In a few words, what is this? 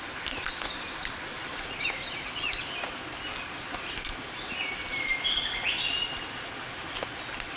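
birds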